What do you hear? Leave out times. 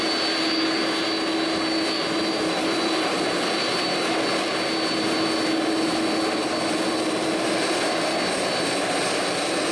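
Airbus A330-200 jet airliner's engines running, a loud steady roar.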